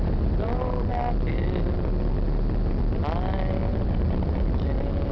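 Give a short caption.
Steady loud rumble of a fast ferry's engines and churning wake, with wind on the microphone. Over it, a voice sings drawn-out notes now and then, each sliding into a held pitch.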